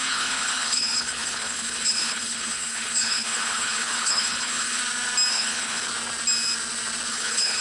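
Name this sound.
motor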